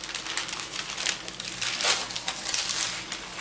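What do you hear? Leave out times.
Baking paper crinkling and rustling as hands press, smooth and shift it over a baked sponge cake.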